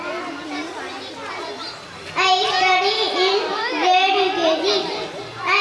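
A child speaking into a microphone. The voice is softer and mixed with background voices for the first two seconds, then comes in loud and clear from about two and a half seconds in.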